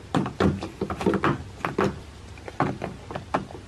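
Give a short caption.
Plastic Easter egg being batted around by a cat, giving irregular light clicks, knocks and rattles against wood.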